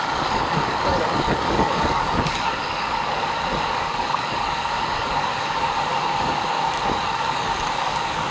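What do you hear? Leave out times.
Wind buffeting the microphone of a camera mounted on a moving road bicycle, over the steady rush of riding on asphalt.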